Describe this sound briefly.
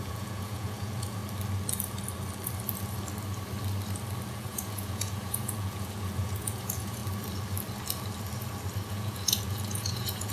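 Breaded chicken nuggets deep-frying in hot oil.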